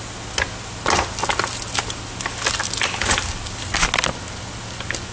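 Crinkling and crackling of a plastic frozen-food bag being handled, in scattered short crackles, loudest about four seconds in.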